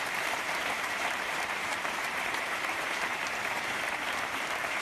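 A large audience applauding, many hands clapping at once in a steady, even clatter.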